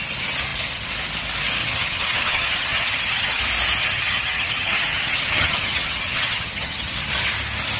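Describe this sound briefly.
Stream of watering water splashing steadily through leaves and onto soil and leaf mulch, a continuous rain-like patter.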